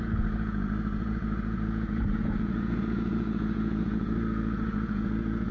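Honda CBR1000RR Fireblade's inline-four engine idling steadily, with a brief low thump about two seconds in.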